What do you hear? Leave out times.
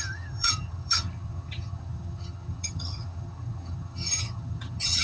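Metal fork scraping and clinking against a clear glass bowl as the last noodles are gathered up.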